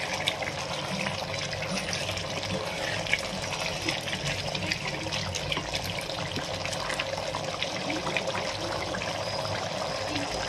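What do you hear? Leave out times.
Pot of water with basmati rice and mutton at a rolling boil, bubbling steadily.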